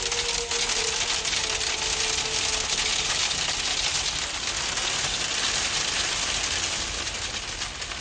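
Rain and hail pelting the roof and windshield of a Jeep Wrangler, heard from inside the cab as a steady dense patter of small hits over the running engine.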